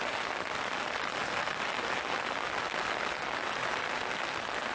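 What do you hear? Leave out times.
Heavy downpour: rain falling steadily, a dense patter of drops on hard surfaces.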